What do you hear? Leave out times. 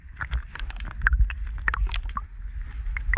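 Water splashing and gurgling, heard through a camera dipped below the surface beside an inflatable dinghy.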